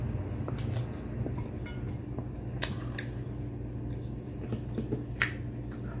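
Close-up eating sounds of a person chewing fried pork and rice eaten by hand, with a few sharp wet clicks, the loudest about three seconds and five seconds in.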